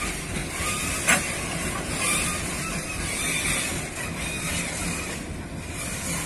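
Loaded freight train's boxcars rolling past, a steady rumble and hiss of steel wheels on rail with thin squealing tones that come and go. One sharp clank about one and a half seconds in.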